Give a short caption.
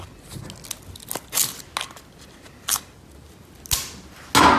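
Screwdriver prying and scraping inside an opened glow plug relay (solenoid) housing: a run of small clicks and scrapes of metal on metal and on the coil's wrapping.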